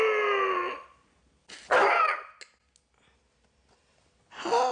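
A man crying out and groaning in pain in four short vocal outbursts, the first a held, slightly falling groan of about a second, as hardened wax is pulled from his face.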